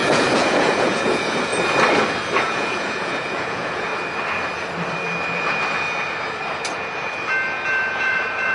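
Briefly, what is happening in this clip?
Freight cars rolling past, their wheels clattering over the rail joints, the noise easing off as the last cars draw away.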